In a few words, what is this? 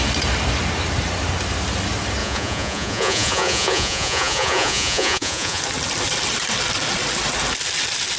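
rooster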